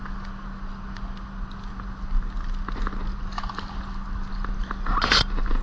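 Steady low rumble and hum with scattered small clicks while a hooked bass is fought beside a kayak; about five seconds in, a short splash as the fish is pulled to the surface at the kayak's side.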